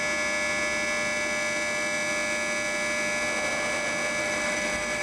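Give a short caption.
CNC vertical turning lathe running under power, a steady machine whine made of several tones.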